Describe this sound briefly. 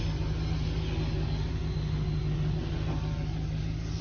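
1969 Chevelle's engine idling steadily, running again after sitting about six months.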